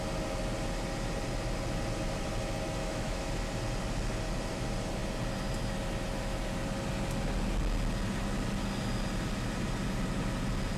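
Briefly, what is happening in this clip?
Helicopter cabin noise in flight: the engine and rotors make a loud, steady drone with a faint high whine.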